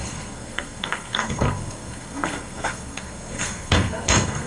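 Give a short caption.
Hard white plastic parts of an ADS-188 bathroom pole caddy being handled and pressed together by hand: scattered sharp clicks and knocks, with three stretches of scraping and rubbing.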